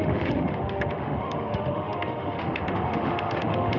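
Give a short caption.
Electric dirt bike ridden at speed on wet pavement in the rain: a steady rush of wind and wet-tyre hiss over a faint motor whine.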